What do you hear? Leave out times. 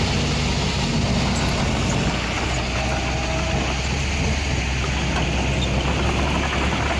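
Heavy diesel engine of earthmoving machinery running steadily, with a low, even engine note.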